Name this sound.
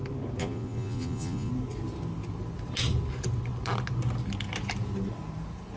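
magnetic balls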